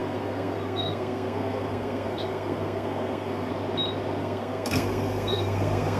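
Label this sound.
air conditioner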